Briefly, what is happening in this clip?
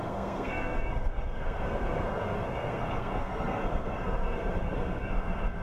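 Low, steady rumble of an approaching VIA Rail GE P42DC diesel passenger locomotive.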